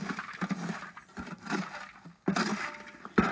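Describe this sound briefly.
Metal spade scraping and shovelling lump charcoal in a steel fire bowl, the coals crunching and clinking as they are pushed aside to make a hollow for the pot.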